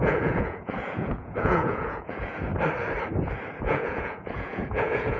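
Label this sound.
breathing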